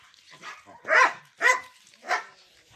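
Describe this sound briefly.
A dog barking over and over in short barks.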